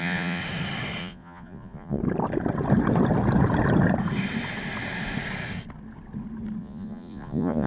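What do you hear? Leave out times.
Scuba diver's regulator underwater.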